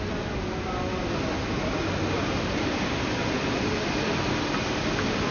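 Steady, even background noise of a large, nearly empty airport terminal, a low hum with no distinct events.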